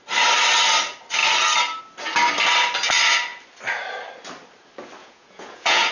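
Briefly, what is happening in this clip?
Metal hand tools and parts clinking, clattering and scraping as they are handled and put down.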